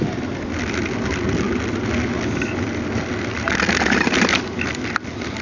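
Steady rolling noise of a bicycle coasting slowly down an asphalt path, with people's voices in the background. The noise grows louder for a moment a little past the middle, and there is one sharp click shortly before the end.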